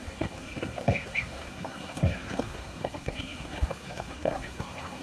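A flock of ducklings feeding on the ground: faint, scattered pecking and tapping at food and litter, with a few soft, brief peeps.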